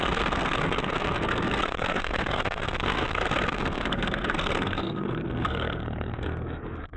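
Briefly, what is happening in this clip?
Snowmobile engine running steadily at trail speed with a dense rush of noise.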